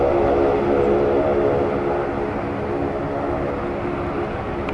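ATR-42 twin-turboprop airliner on landing approach: its propellers give a steady drone with several held tones over a rushing noise, easing off slightly.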